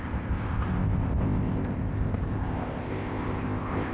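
Steady road traffic: cars and vans passing on a wide multi-lane road close by, an even rush of tyres and engines with no single vehicle standing out.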